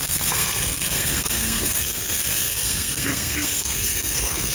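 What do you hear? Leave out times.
Open wood fire under a grill grate, crackling with scattered sharp pops, while food sizzles faintly in skillets on the grate.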